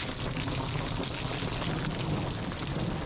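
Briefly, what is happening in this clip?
Heavy rain falling on a pop-up canopy and the sodden ground, with runoff pouring off the canopy's edge.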